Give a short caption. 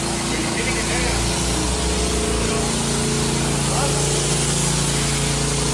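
A fire engine's pump engine runs steadily, feeding a fire hose whose water jet hisses against a wet concrete floor.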